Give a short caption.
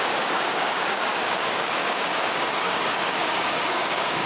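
Steady rush of water from a hot-spring cascade tumbling over rocks.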